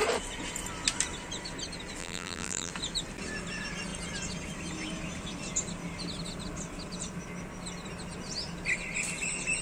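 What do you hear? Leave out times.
Newly hatched chicks peeping faintly and repeatedly as they forage beside their mother hen.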